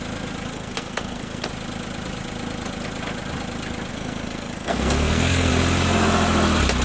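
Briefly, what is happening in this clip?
2008 Smart Fortwo's three-cylinder petrol engine idling, with a few light clicks.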